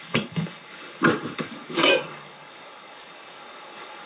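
Kitchen handling sounds: a few short knocks and clinks of utensils against cookware in the first two seconds, the loudest about a second in.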